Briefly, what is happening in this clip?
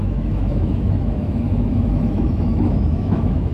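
Queensland Rail electric suburban train heard from inside the carriage while under way: a steady low rumble of wheels on track, with a few clicks and faint brief high squeals.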